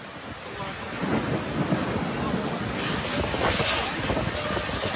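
Storm wind gusting hard over a phone's microphone, the rumble swelling about a second in and staying loud.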